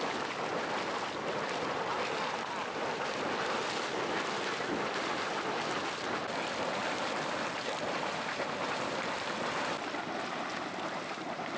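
Hot spring welling up vigorously through river stones: a steady, splashing rush of bubbling hot water.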